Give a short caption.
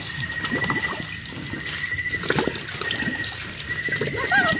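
Night insects trilling at one steady high pitch in repeated pulsed runs.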